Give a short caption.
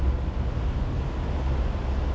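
City street traffic.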